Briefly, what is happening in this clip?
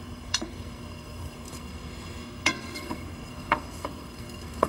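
Steel pry bar clinking and knocking against the steel brake rigging and slack adjuster of a locomotive truck as it is levered to take up the brake slack.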